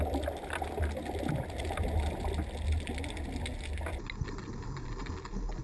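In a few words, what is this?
water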